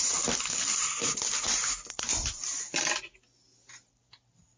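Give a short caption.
Cardboard shipping box being handled and opened.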